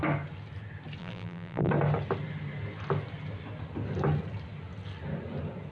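A spatula stirring a thick chicken and vegetable filling in a frying pan, scraping through it with irregular knocks against the pan, the sharpest at the start and about one and a half seconds in.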